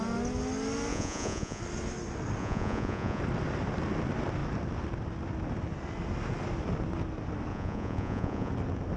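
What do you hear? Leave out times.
Motorcycle engine running under way, its pitch rising and falling with throttle and gear changes.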